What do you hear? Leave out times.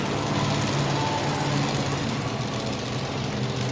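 Monster truck engine running hard, its revs rising and falling as the truck drives and turns in the dirt.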